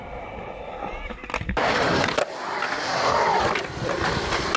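Skateboard wheels rolling on concrete, with sharp clacks of the board. The sound gets suddenly louder and harsher a little under two seconds in.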